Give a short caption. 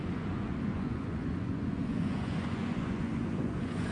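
Street traffic noise.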